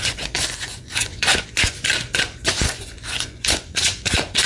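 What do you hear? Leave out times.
A deck of tarot cards being shuffled by hand.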